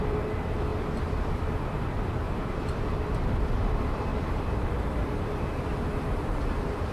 Puckey Ave, North Wollongong NSW, Australia - Monday Mornings at UOW Innovation
Recording at the corner of Building 232 at the UOW innovation campus during a morning class.